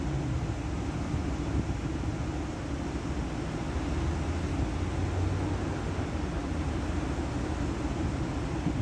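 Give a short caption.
Long Island Rail Road Kawasaki M9 electric train at the platform, its onboard equipment humming steadily.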